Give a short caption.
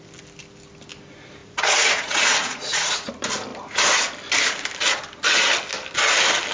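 Crisp crunching crackles as Maltesers (malted-milk chocolate balls) are broken up by hand.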